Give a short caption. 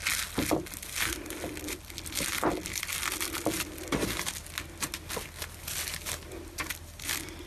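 Plastic cling film crinkling and a spoon scraping and tapping as crumbly chocolate is pressed flat on a film-wrapped plate.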